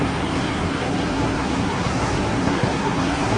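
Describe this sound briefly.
Ocean surf breaking and washing over a flat rock shelf.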